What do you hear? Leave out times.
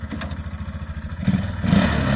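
Lifan 200cc four-stroke water-cooled engine of a ZID Barchan trike running.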